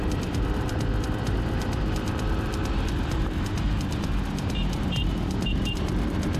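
Motorcycle riding along a road: steady engine note under heavy wind and road rumble. A few short high beeps come about four and a half to five and a half seconds in.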